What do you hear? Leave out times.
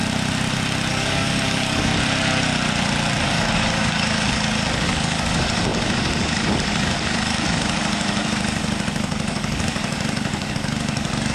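Piston engine of a radio-controlled scale model airplane running steadily.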